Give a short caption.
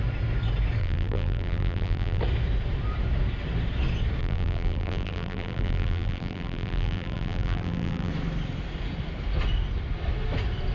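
Container freight train's wagons rolling past close by.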